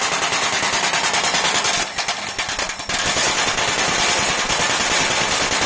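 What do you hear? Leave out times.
Small power press rapidly punching a decorative dashed pattern into the rim of a brass plate as the plate is turned under it, a fast run of metal-on-metal strokes.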